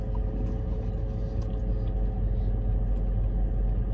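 Steady low rumble and hum of a car idling, heard from inside the cabin.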